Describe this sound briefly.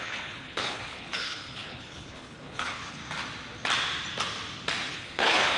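Rifle drill: an irregular run of sharp slaps, clacks and knocks as hands strike wooden-stocked rifles and rifle butts and heels hit the floor, each ringing off the walls of a large hall.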